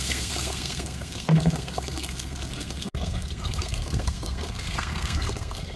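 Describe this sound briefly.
Water trickling and pouring, with splashing as water is scooped from a large clay jar and poured into a plastic basin.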